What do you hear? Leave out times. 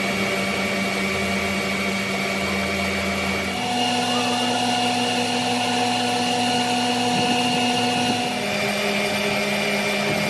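Steady hum of an electric machine motor running in a metalworking shop.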